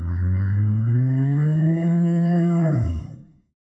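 A cow mooing: one long, loud call that slowly rises in pitch, holds, then drops sharply about three seconds in and fades away.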